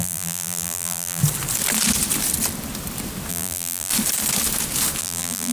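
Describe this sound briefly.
Leaves and twigs rustling and crackling as a person pushes through dense undergrowth and handles leafy branches, with scattered sharp snaps.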